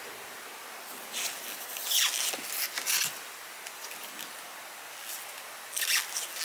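Stiff picture cards in a stack being slid and flipped by gloved hands. A few short card-on-card scrapes and rustles, the sharpest a snap about three seconds in, with more shuffling near the end.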